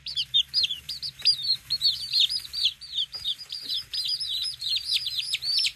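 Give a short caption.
A brood of newly hatched Salmon Faverolle chicks peeping continuously, many short falling peeps overlapping.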